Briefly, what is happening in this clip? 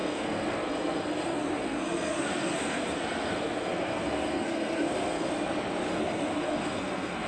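Boeing 747-400 jet engines roaring as the airliner rolls out on the runway after landing.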